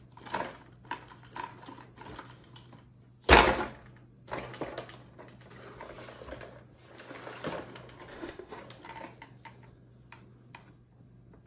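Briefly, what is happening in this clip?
Plastic-bodied Overmax X-Hooligan 1:10 RC truck handled on a wooden table: scattered light clicks and rattles.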